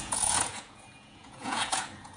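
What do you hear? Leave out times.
Hard plastic parts of a fiber optic distribution box clicking and knocking as they are handled: lid, splice trays and cable-port pieces.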